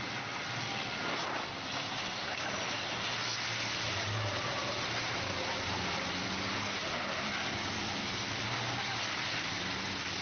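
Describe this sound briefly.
A pack of diesel racing trucks passing at speed: a steady, loud mix of engine and road noise, with their low engine drone underneath.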